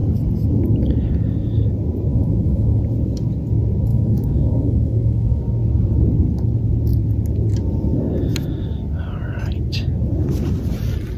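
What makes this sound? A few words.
wind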